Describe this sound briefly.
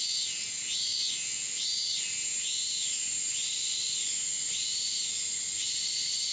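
Summer morning chorus of cicadas and other insects.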